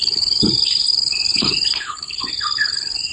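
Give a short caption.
Insects trilling steadily in a high, pulsing tone with short breaks.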